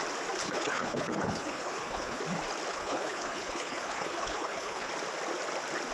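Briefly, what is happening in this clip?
A shallow mountain stream runs steadily over stones.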